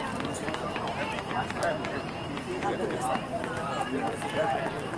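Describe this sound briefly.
Indistinct, overlapping voices of people talking at an outdoor sports field, with a few scattered sharp clicks.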